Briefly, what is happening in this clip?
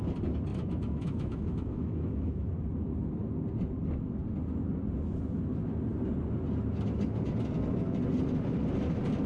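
Roller coaster train running along its track, heard from on board as a loud, steady rumble of wheels on rail.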